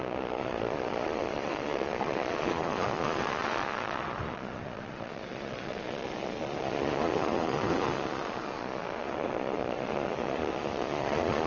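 Small waves breaking on a shingle beach, three surges about every four to five seconds, with the wash of water in between.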